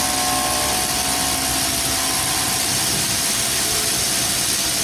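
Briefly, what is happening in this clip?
CNC vertical milling machine running.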